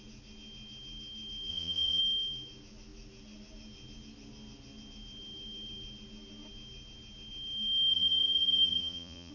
quarry, Marušići, Croatia - void voices - stony chambers of exploitation - borehole, microphony, words